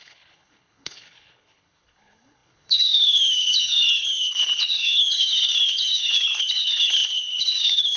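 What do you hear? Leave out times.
A consumer firework battery ("Grand Spectacle") firing whistling shots.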